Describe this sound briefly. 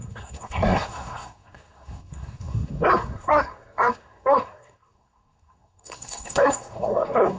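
A dog barking in short, sharp barks during rough play between dogs.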